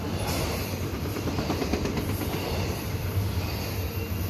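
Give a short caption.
A fast double-stack intermodal freight train's cars rolling past close by on a tight curve: wheels rattling over the rails with squealing from the wheels in the bend.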